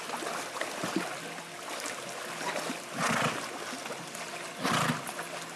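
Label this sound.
horse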